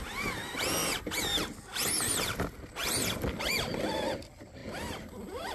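Electric drive motor and geartrain of a scale RC rock crawler whining in several short throttle bursts, each rising and then falling in pitch, the loudest about two seconds in.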